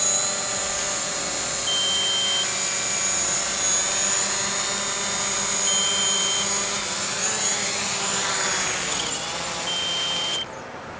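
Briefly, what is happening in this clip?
DJI Mavic Pro quadcopter's propellers whining steadily as it flies low and comes down to land.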